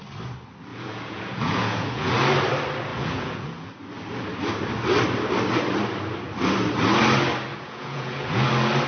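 Monster truck engine revving hard in four or five surges about two seconds apart, the pitch climbing and dropping with each burst of throttle.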